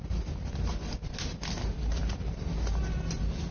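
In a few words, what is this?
paper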